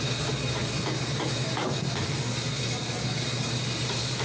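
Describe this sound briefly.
Irregular wooden knocks and taps as a mitred wooden frame is handled and shifted, over a steady workshop hum and hiss.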